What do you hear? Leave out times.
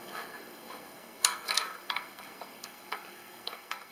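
Light metallic clicks and taps, about eight separate ticks spread out, as a scriber is handled and clamped onto a dial height gauge.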